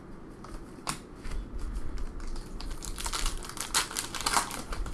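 A trading card pack's foil wrapper crinkling and tearing as it is ripped open by hand, with dense crackling from about one and a half seconds in.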